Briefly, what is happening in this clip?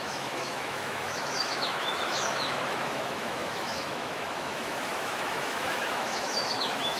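Steady outdoor street hum with small birds chirping in three short runs of quick high notes.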